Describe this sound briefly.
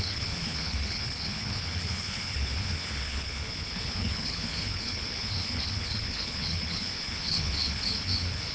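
Night-time insect chorus.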